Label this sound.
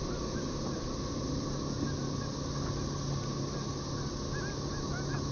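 goose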